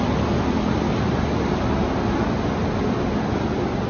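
WAP-7 electric locomotive moving slowly past at close range, its cooling blowers running as a steady, dense rushing noise.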